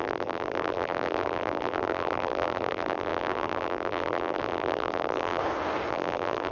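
Steady rushing noise inside a car cabin.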